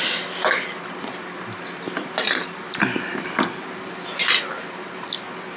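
Metal fork clinking and scraping against a steel plate while twirling chowmein noodles: about seven short, sharp clinks spread over a few seconds.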